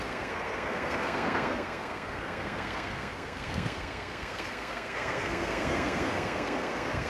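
Calm sea water gently lapping and washing against shoreline rocks, swelling and easing slowly. A brief puff of wind on the microphone comes about three and a half seconds in.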